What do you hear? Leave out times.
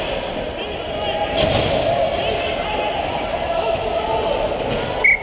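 Youth ice hockey game in play: sticks and puck clacking on the ice and boards, with shouting voices echoing around the rink.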